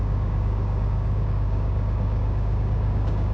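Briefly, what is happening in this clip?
Tractor engine idling steadily, a deep hum with a steady drone above it.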